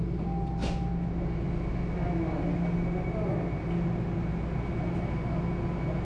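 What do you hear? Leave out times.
Steady rumble and electrical hum inside a TTC Toronto Rocket subway car as it comes into and stands at the station.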